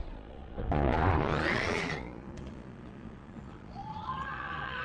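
BMX bike hitting concrete hard: a loud sudden bang about half a second in, then about a second of noise rising in pitch. A quieter held, wavering tone comes in near the end.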